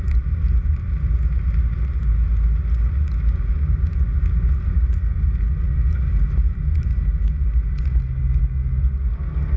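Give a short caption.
Car driving along a dirt road: a steady low rumble of engine and tyres.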